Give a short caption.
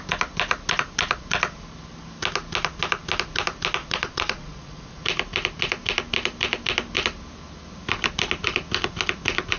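Linear mechanical keyboard switches (Akko and MonsGeek switches with clear housings, mounted under keycaps in a full keyboard) being typed in short runs of rapid keystrokes.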